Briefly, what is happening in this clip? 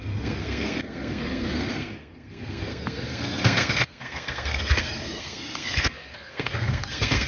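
Vehicle motor running and revving as a 1/16-scale RC car drives, broken into short segments that change abruptly.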